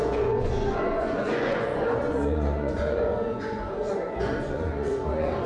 Rijeka, Croatia, Night Of Museums - Night Of Museums 2017 - Drustvo Arhitekata Rka feat. Sekcija Mladih
Night Of Museums 2017 Rijeka
27 January 2017, 19:22